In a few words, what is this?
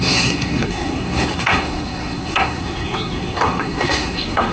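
clicks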